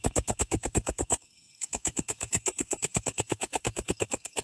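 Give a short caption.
Belalang kecek (walang kerik) katydid calling.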